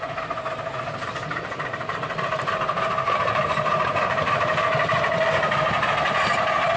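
Miniature railway locomotive approaching, its steady running whine growing steadily louder as it comes closer.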